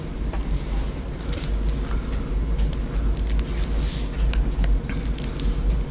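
Stylus tapping and scratching on a tablet screen during handwriting: an irregular scatter of short clicks over a low, steady room hum.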